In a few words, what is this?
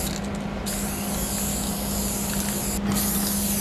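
spray paint can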